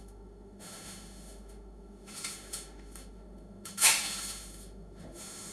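Crushed ice being heaped onto a mojito in a tall glass: faint scraping and crunching, with one sharp knock about three and a half seconds in, over a low steady hum.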